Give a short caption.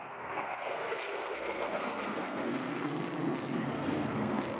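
F-22 Raptor's twin Pratt & Whitney F119 turbofans running in afterburner, a loud rushing jet noise that grows steadily louder.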